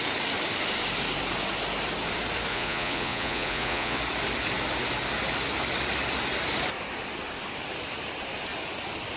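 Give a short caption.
Floodwater rushing across a paved road as a steady, churning noise of moving water.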